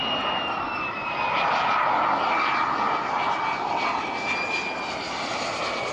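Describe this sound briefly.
Lockheed Martin F-35A's Pratt & Whitney F135 turbofan passing on landing approach: a loud jet roar with a high whine that slowly falls in pitch.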